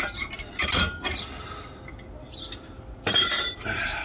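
Metal clinking and clanking from a Rolling Thunder grip handle being unhooked from its loaded plate pin and set down. There is a sharp clink near the start, the loudest clink about a second in, and a ringing clatter of clanks a little after three seconds.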